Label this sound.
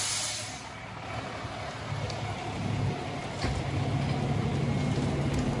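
fire engine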